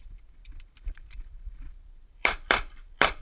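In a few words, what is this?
pistol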